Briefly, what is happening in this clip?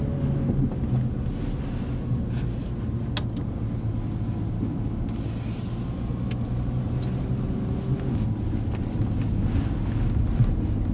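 Volkswagen Touareg SUV's engine running steadily at low revs as it crawls in low-range four-wheel drive, with a few short sharp clicks along the way.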